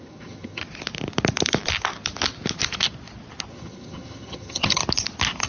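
Plastic shrink wrap being picked at and peeled off a toy package, crackling and crinkling in two spells: one about one to two and a half seconds in, and another near the end.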